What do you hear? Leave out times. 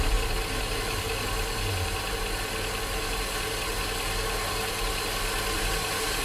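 Bajaj Majesty ICX7 induction cooktop running at full power under a steel pot of water: a steady whir and hum with a hiss that grows slowly louder as the water heats, the cooktop now heating properly after its failed 4.7 µF 450 V capacitor was replaced.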